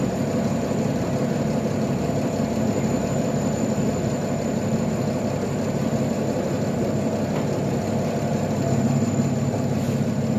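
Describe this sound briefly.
Engine of a 2012 Nova Bus LFS articulated city bus idling steadily, heard from inside the passenger cabin.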